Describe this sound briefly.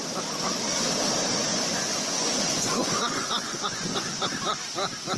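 Surf washing over shallow water at the shoreline: a steady rush of breaking waves.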